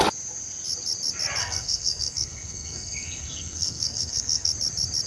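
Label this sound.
insects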